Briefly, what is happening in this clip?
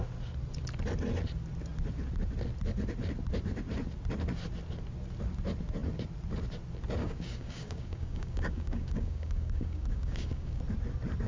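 Gold-plated fine nib of a PenBBS 486 fountain pen writing on paper: a continual run of short, soft scratches as letters and loops are drawn.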